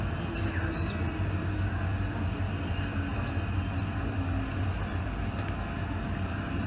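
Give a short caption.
A 1980s-era passenger train running along the line: a steady low rumble and even rolling noise.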